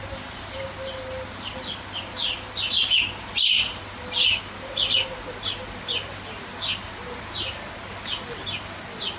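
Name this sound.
chirping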